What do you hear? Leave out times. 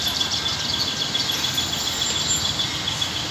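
Outdoor background noise: a steady low rumble with a high, rapidly pulsing chirp running through it.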